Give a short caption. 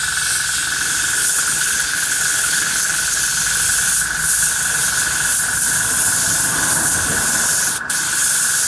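Airbrush hissing as it sprays paint, with compressed air rushing through the nozzle and a steady tone underneath.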